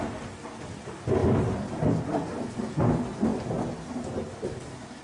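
Thunderstorm audio from a thunder overlay clip: several thunder cracks, about one, one and a half and two and a half seconds in, each rolling off into rumble, over a steady hiss of rain. The cracks grow weaker and the rumble fades toward the end.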